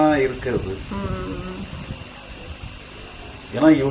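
A voice speaking at the start and again just before the end, with a quieter pause between; a steady, faint, high-pitched whine runs underneath throughout.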